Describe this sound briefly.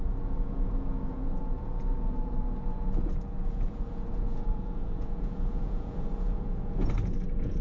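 Škoda 27Tr trolleybus under way. Its electric traction drive gives a whine whose pitch rises and falls with speed, over a steady hum and low rumble, with a few sharp knocks along the way.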